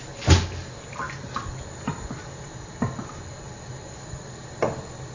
ul.Mazurska 44/46 Górna, Łódź, Polska - making vanilla pudding